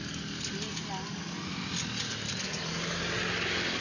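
Outdoor ambience of faint voices, with the noise of a motor vehicle growing steadily louder toward the end.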